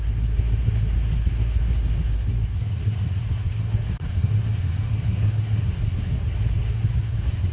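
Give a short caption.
MG RV8's 3.9-litre Rover V8 engine running at idle with a steady, deep rumble.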